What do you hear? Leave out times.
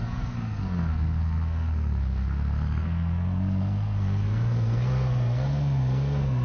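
Pickup truck engine pulling through snow and slush as the truck drives past and away. The engine note dips early.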